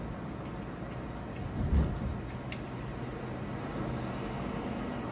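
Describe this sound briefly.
Car driving, heard from inside the cabin: steady road and engine rumble with a low engine hum that shifts in pitch, and a single thump late on.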